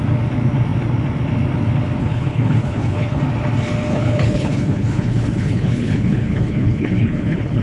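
JeioTech ISF shaker incubator running, its platform shaking flasks at about 250 rpm: a steady low rumble with a faint steady whine above it.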